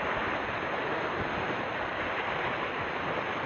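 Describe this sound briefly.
Sea surf washing over shoreline rocks, with gusts of wind on the microphone.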